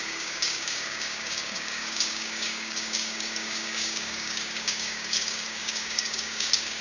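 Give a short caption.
Steady rain pattering, with the Mercedes Sprinter tractor unit's engine humming as it pulls the stage trailer away.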